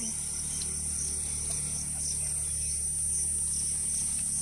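Insects shrilling steadily at a high pitch, with a softer chirp pulsing about twice a second over a steady low hum. There is a single sharp knock at the very start.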